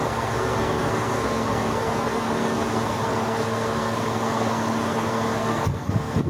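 A steady mechanical hum with several held tones, from a running machine. About six seconds in it stops and gives way to uneven low rumbling.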